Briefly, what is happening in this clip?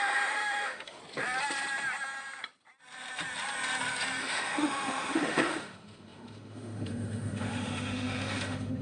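Huina 1569 radio-controlled bulldozer's electric drive motors and gearboxes whining in several separate bursts that glide up and down in pitch as the toy drives and pushes the river stones.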